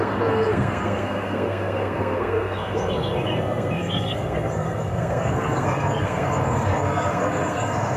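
Outdoor ambience: small birds chirping and singing in short high phrases over a steady background hiss.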